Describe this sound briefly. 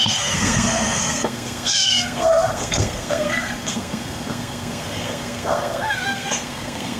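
Kittens shrieking and mewing as they wrestle.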